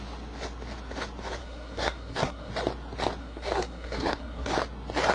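Quick back-and-forth scraping strokes across denim jeans, about two to three a second, growing louder about one and a half seconds in: the fabric being roughened to distress it.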